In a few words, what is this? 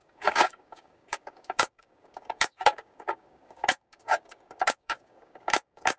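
handling noise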